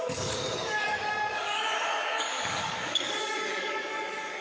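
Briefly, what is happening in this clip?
Indoor volleyball rally in a large echoing sports hall: the ball is struck a few times with sharp hits, and players call out to each other. Short high squeaks come from shoes on the hall floor.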